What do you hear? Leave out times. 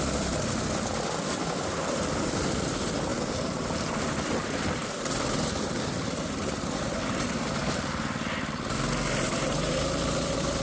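Predator 6.5 hp single-cylinder four-stroke engine of a drift trike running under way.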